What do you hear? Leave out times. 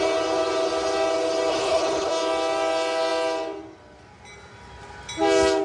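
Union Pacific GE diesel locomotives sounding a multi-note air horn for a grade crossing.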